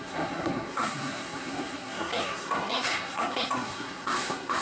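Inside a Mizuma Railway 1000-series electric train car running into a station: a steady running rumble with about a dozen irregular clanks and knocks from the wheels and car body, thickest in the second half.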